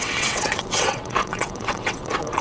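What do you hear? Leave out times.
Close-up biting and chewing of a crispy, juicy fried chicken wing: irregular crunches of the fried crust with wet mouth sounds.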